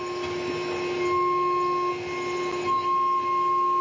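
Haas VF2 CNC vertical mill cutting an aluminium block under flood coolant: a steady, high two-tone whine from the spindle and end mill in the cut, over a hiss of coolant spray.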